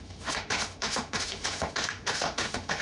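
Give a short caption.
Tarot cards being shuffled by hand.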